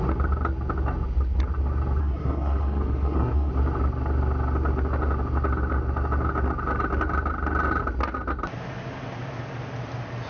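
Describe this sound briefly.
Heavy vehicle engines running as tanks are towed and moved, heard in several cut-together clips.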